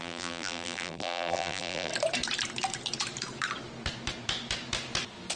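Eggs being cracked into a metal mixing bowl: a quick run of sharp shell taps and clicks against the bowl. Wet splashes of the eggs dropping in come about one and a half seconds in.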